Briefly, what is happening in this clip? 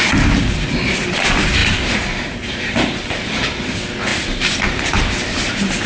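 Two grapplers rolling on foam puzzle mats: bodies and bare feet scuffing and rubbing on the mat, with several dull knocks.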